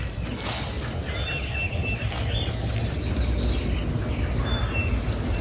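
Wild birds chirping and calling in short, scattered high notes, over a low steady rumble.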